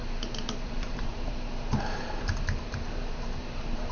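Light typing on a computer keyboard: scattered key clicks in a few short runs.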